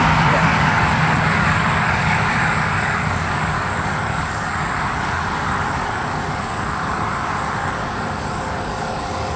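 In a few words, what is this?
vehicle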